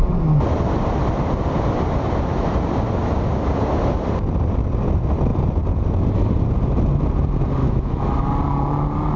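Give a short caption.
2014 Fiat 500 Turbo's turbocharged 1.4-litre four-cylinder engine driving hard, its pitch holding, dropping and climbing again several times as the car shifts, slows and accelerates.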